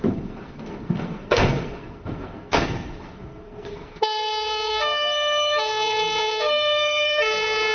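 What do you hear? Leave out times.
A few thumps and knocks.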